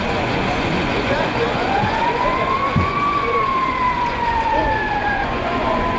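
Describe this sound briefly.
Steady drone of fire apparatus engines running at the scene.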